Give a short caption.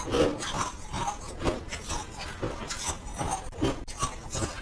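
Close-miked crunching and chewing of ice.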